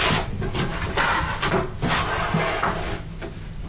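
Fabric-covered tablet keyboard covers being slid across a wooden tabletop and pushed together side by side, with scraping and a few knocks.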